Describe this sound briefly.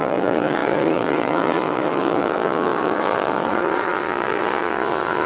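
Supercharged drag boat engines running hard on the water, a steady high-revving drone whose pitch slides up and down as the boats run and pass.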